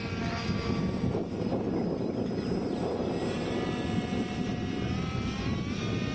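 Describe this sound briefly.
Small electric motor and pusher propeller of an EPP foam model plane whining in flight.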